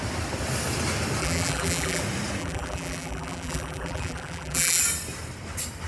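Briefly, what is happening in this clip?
Loaded freight train of heavy flatcars rolling past: a steady rumble and clatter of steel wheels on rail, with several brief high-pitched wheel squeals.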